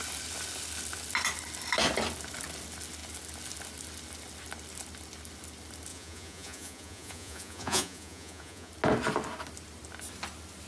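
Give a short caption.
Ramen soup simmering in a saucepan on a gas hob, a steady bubbling hiss. A few sharp knocks and clicks from the pan sound over it.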